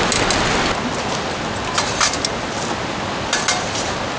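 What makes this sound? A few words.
charcoal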